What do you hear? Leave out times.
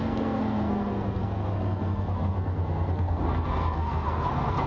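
Race car engine heard from inside the cockpit, running hard at racing speed; its pitch climbs and falls several times as the car slows for the turns and accelerates out of them.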